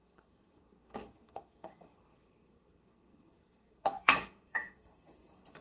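A ceramic mug is lifted out of a dishwasher's top rack, clinking and knocking against the wire rack and the dishes beside it. There are a few light clinks about half a second in, then louder knocks around three and a half seconds in.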